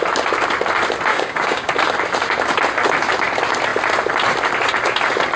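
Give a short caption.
A small crowd applauding: many people clapping steadily and without a break, a sustained round of applause.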